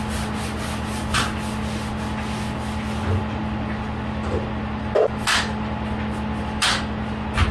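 Several short, sharp clacks and knocks over a steady low hum, the loudest a little past halfway: a long-handled scrubber knocking against a bathtub while it is scrubbed.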